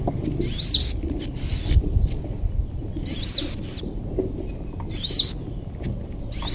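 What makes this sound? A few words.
bird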